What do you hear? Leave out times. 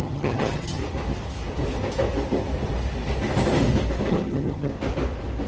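Train running on rails: a steady low rumble with irregular clattering knocks of the wheels over the track.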